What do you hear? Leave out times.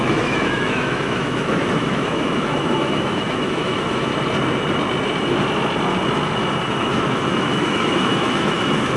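Rolam GS-800 automatic folder gluer for 4- and 6-corner corrugated boxes running: a steady mechanical clatter and hum of its feeder, belts and rollers, with a steady high whine throughout.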